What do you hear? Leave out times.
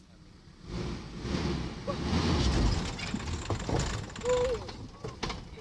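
Daihatsu Feroza 4x4 engine pulling the vehicle slowly over a rutted dirt track, rising in three loud surges of throttle between quieter stretches of idle.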